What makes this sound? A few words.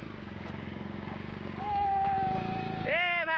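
motorcycle engine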